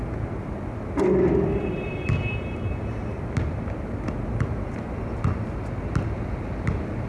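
A basketball shot strikes the metal rim with a loud clang that rings for nearly a second, about a second in. The ball then bounces on the hard court six times, the bounces coming gradually closer together.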